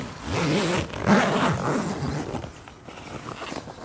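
Zipper on the end wall of an Opus OP4 inflatable annex being pulled along its zip line around the tent fabric. The zipping is loudest in the first two and a half seconds and then dies down.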